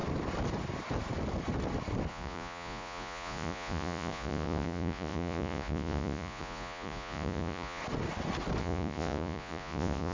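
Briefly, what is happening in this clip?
Wind buffeting the microphone in irregular gusts from the open door of a fast-moving express train coach, over the train's steady running noise on the rails.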